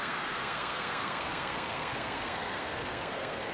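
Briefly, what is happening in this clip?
Loud rushing air noise from a rocket's onboard camera as the rocket coasts upward, a hiss that sinks steadily in pitch as the rocket slows toward apogee.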